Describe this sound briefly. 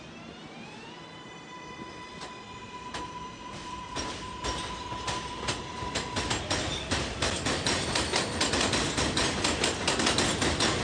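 Kawasaki R188 subway train passing on the elevated track.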